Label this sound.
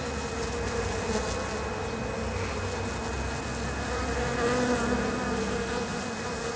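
honeybee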